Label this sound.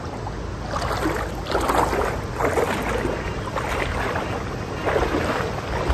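footsteps in water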